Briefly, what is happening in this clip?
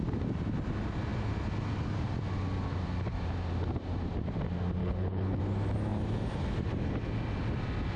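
Twin-turbocharged Nissan 350Z 3.5-litre V6 running hard on the move, its pitch repeatedly rising and falling, over steady road and wind noise.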